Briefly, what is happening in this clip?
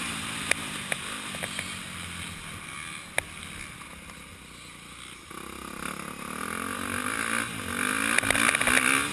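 Dirt bike engine under racing load, heard from the rider's helmet, revving up and dropping back in several long pulls as the bike accelerates and shifts, with small clicks and knocks over it.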